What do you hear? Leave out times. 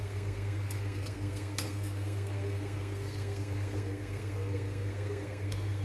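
A plastic spatula knocks and scrapes against a steel kadai and a steel bowl as fried brinjal slices are lifted out of hot oil and laid into curd. Oil sizzles faintly under a steady low hum, and a few sharp knocks stand out.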